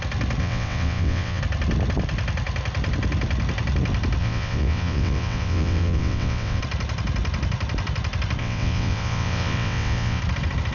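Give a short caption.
Motorcycle engine of a motorcycle-converted farm tractor running steadily under load while pulling a cultivator through field soil.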